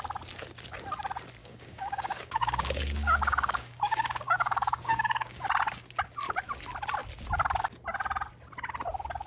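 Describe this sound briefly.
Turkeys gobbling again and again in rapid rattling bursts, over the crackle of goats crunching celery stalks.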